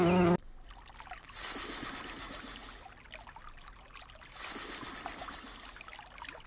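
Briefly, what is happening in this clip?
An insect buzzing steadily in flight, its pitch wavering slightly.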